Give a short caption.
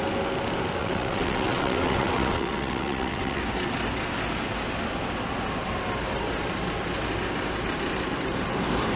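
Inside a Taoyuan Airport MRT train car under way: the steady rumble and hiss of the train running on its track.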